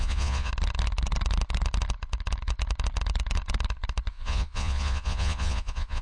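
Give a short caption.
Mountain bike rolling fast down a gravel track: wind buffeting the camera microphone as a deep rumble, over a dense crunching rattle of tyres and bike on loose gravel.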